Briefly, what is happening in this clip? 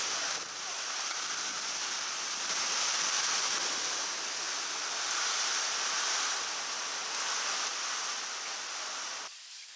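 Heavy hailstorm: hailstones and rain pelting down in a dense, steady rush.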